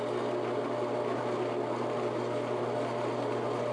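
Drill press running at its slowest speed, about 250 rpm, as a countersink bit cuts a chamfer into steel square tubing. It gives a steady motor hum with a rougher, many-toned cutting noise over it, a little louder from the start.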